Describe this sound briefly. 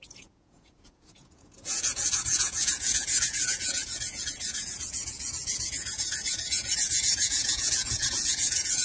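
Steel blade of a Kai Shun Gold chef knife scraping back and forth on the wet, coarse 300-grit side of a Kai combination whetstone, in fast, even sharpening strokes.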